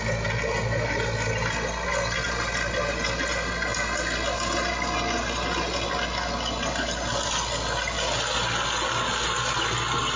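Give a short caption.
Kubota MX5000 tractor's diesel engine running steadily under load while the rear rotary tiller churns the soil, with a dense clatter of small ticks over the engine.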